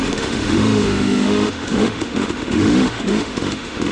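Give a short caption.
Dirt bike engine being ridden hard over rough trail.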